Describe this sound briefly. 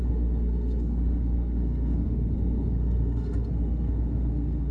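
Lorry engine and road rumble heard inside the cab on a cracked, patched road: a steady low drone with scattered short rattles and knocks.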